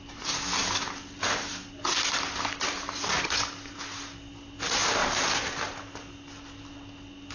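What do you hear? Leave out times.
Plastic snack pouches crinkling and rustling as they are handled, in irregular bursts of varying length with a few sharper clicks among them.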